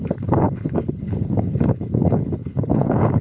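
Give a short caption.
Walking with a handheld phone on a dirt path.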